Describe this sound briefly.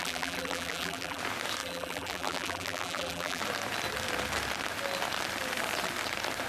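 Rain falling, a steady dense crackle of drops.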